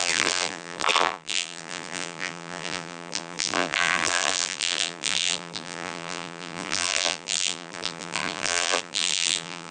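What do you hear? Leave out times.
Cordless drill boring holes for confirmat screws through a plastic drilling jig into chipboard cabinet panels, in a string of short bursts.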